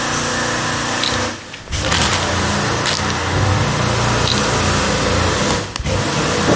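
A steady mechanical hum runs throughout. About one and a half seconds in come two sharp clicks a second apart, a phone camera's shutter sound as the seal kit is photographed.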